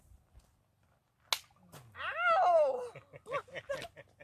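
A sharp slap about one and a half seconds in, then a loud cry whose pitch falls over about a second, followed by short voiced sounds.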